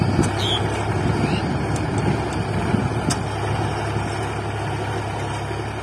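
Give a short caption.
Sonalika Sikander 47 RX tractor's diesel engine running steadily under load as it pulls a disc harrow through the soil. It grows gradually fainter as the tractor moves away.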